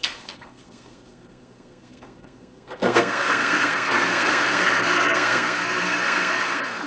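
Countertop blender starting suddenly about two and a half seconds in and running steadily as it blends carrot rings with soy milk into a creamy smoothie, then winding down near the end. A few light clicks come before it starts.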